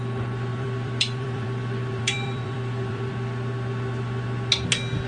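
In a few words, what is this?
relay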